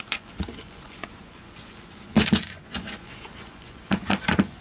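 Handling clicks and knocks of a multimeter's plastic case and screwdriver as the back screws are taken out. The loudest is a quick double knock about two and a half seconds in, and a few more clicks come near the end.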